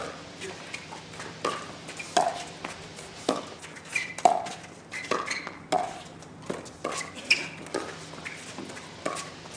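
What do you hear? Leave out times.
Pickleball paddles striking a hard plastic ball in a long rally.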